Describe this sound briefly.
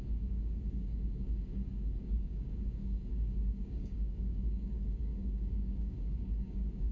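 Steady low rumble with a hum inside the cabin of an Airbus A320neo taxiing, its jet engines at taxi power and wheels rolling on the taxiway.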